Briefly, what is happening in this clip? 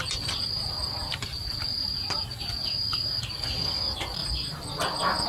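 Insects trilling steadily at one high pitch, broken by brief gaps.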